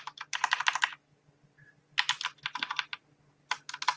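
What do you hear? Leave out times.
Computer keyboard keys tapped in quick runs of several strokes, with short pauses between the runs, while text is edited. A faint steady low hum lies underneath.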